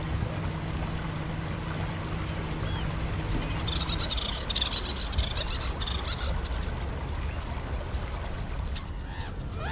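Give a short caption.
Wild birds calling on a tidal marsh.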